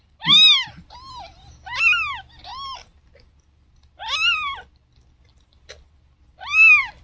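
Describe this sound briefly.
Newborn kittens mewing: short, high-pitched cries that rise and fall in pitch.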